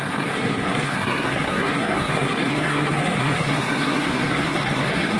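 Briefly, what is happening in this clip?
Toy tractor running steadily, a continuous engine-like hum as it pulls a trailer across the concrete.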